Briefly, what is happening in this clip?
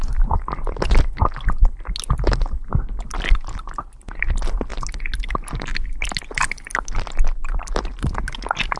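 Slime being squeezed and kneaded close to binaural microphones: a continuous run of short, wet squelches and sticky clicks, used as the sound of a slime tentacle working into the ear.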